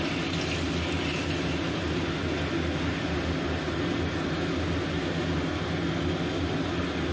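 Shrimp and egg cooking in sauce in a wok over a low flame, heard as a steady low rumble with a faint sizzle over it.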